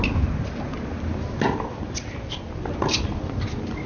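Tennis ball struck back and forth in a practice rally on a hard court: a sharp racket hit about every second and a half, with fainter ticks of the ball bouncing between.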